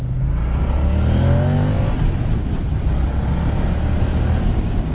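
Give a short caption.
Moto Guzzi V100 Mandello's 1042 cc 90-degree V-twin running at low speed as the bike pulls away.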